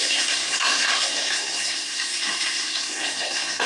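Chopped onion, capsicum and chillies sizzling in hot oil in an aluminium pan as a spoon stirs them. A sharp clink sounds about a second in, and a smaller one near the end.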